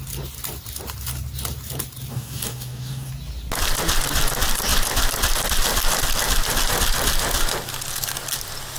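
Woven straw hand fan waved rapidly over glowing charcoal, a rhythmic whoosh of air at about three strokes a second. It gets much louder from about four seconds in and eases off near the end.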